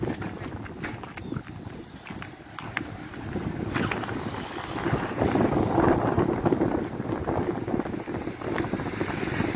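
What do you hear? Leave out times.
Wind buffeting the microphone outdoors.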